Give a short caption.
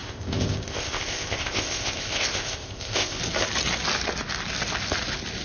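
Packaging being handled off-camera, crinkling and rustling with many scattered light clicks.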